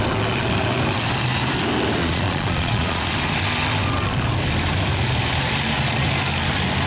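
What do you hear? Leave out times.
Several demolition derby cars' engines running loud together as the cars push into one another in the dirt, a steady, unbroken engine din with no single crash standing out.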